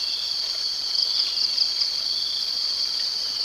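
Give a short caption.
A steady, high-pitched chorus of insects, with a light pulsing texture.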